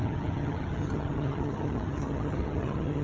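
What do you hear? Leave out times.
Steady low rumble of city traffic.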